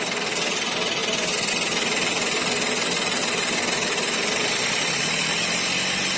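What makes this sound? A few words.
car engine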